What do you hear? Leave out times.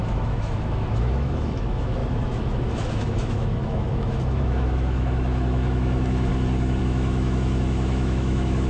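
Kenworth T800's Caterpillar C15 diesel engine droning steadily inside the cab at highway speed, its note stepping up or down a few times as the revs change.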